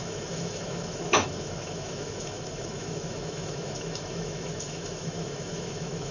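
Chicken adobo simmering and sizzling in a nonstick frying pan, stirred with a spatula. A single sharp knock about a second in.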